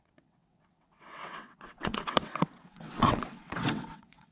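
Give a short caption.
Cardboard box being cut open and its flaps pulled apart.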